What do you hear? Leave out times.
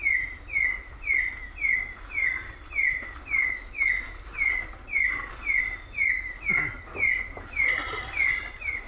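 Night chorus of calling animals.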